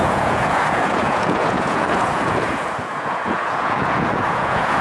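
Motorway traffic going by at speed: articulated lorries and cars making a steady roar of tyres and engines, with wind buffeting the microphone. The noise eases briefly a little past halfway, then builds again.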